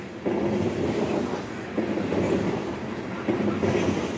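Freight train of tank cars rolling past close by, its wheels clattering on the rails, the clatter surging about every second and a half.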